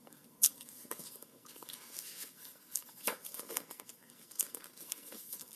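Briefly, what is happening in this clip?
Gum chewing close to the microphone, with the crinkle and rustle of paper activity sheets being handled and turned.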